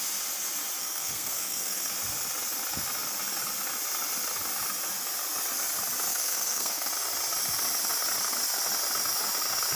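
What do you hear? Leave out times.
CNC oxy-fuel cutting torch hissing steadily as its gas jet cuts through thick steel plate.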